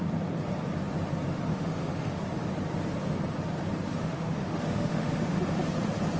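Steady rush of a high-pressure water jet gushing out of a pipe at a truck-mounted drilling rig, with a low steady hum underneath.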